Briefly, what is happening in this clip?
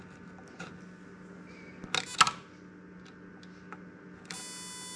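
Clicks and knocks of a xenon headlight ballast and test probes being handled on a wooden workbench, over a faint steady hum.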